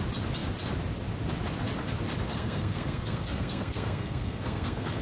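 Paintbrush dabbing and stroking on a stretched canvas to paint in bushes: faint, irregular soft taps, about two a second.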